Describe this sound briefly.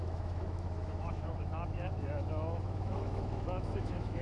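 Engine of a small utility vehicle (a 'gator'-type side-by-side) running steadily while driving along a rough trail, with occasional brief knocks and rattles from the ride.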